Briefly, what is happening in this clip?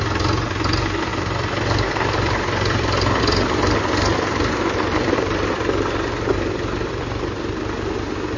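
Mahindra 475 DI tractor's four-cylinder direct-injection diesel engine idling steadily.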